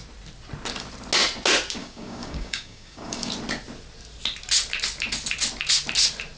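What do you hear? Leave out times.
A deck of cards being handled and shuffled on a table.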